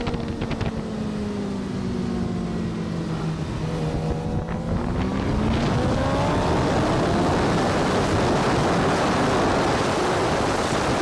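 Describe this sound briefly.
Racing motorcycle heard from onboard, the engine note almost drowned at times by heavy wind roar.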